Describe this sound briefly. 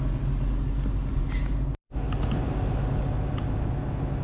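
Semi truck's diesel engine running steadily, heard inside the cab as a low rumble.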